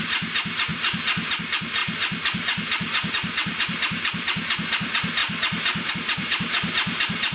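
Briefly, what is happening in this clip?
Electric starter cranking the 1985 Honda Elite 150 Deluxe's single-cylinder four-stroke engine.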